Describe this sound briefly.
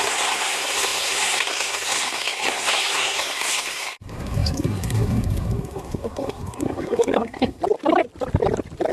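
Fast-forwarded street audio.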